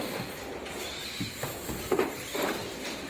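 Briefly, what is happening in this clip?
Radio-controlled monster trucks racing: motors whining up and down in pitch, with repeated knocks and clatter from the trucks running over the track.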